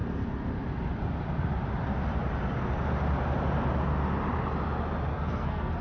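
Road traffic noise: cars and motorbikes passing on the street, a steady rumble and hiss that swells a little in the middle.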